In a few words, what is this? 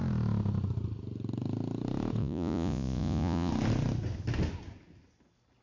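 dirt bike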